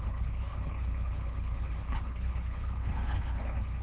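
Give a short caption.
Triumph Tiger 1050's three-cylinder engine running at low revs as the bike moves slowly at walking pace, a steady low hum.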